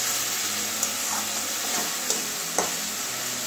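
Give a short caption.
Tomato chunks and spice paste sizzling in a steel kadai while a metal spatula stirs them, the spatula scraping the pan and knocking against it with a sharp click every so often.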